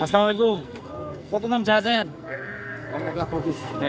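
Men's voices calling out loudly in a livestock-market crowd, in three or four short loud calls over a steady background murmur.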